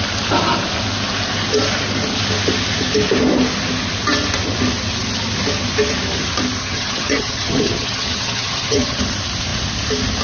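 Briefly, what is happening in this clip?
Beef liver pieces sizzling in hot oil and spice paste in a metal karai while a metal spatula stirs them, scraping and clicking against the pan now and then.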